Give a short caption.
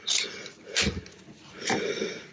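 Scraps of fabric and printed paper rustling in several short bursts as they are handled and laid onto a fabric tag.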